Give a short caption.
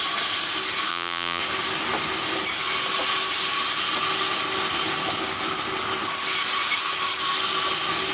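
Large vertical bandsaw mill running and sawing logs into boards: a continuous hiss of the blade cutting through the wood over a steady hum that holds even throughout.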